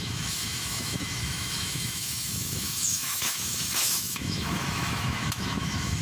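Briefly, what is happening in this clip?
Cutting torch hissing steadily as it cuts through a steel plate, with a few sharp pops, over a low steady rumble.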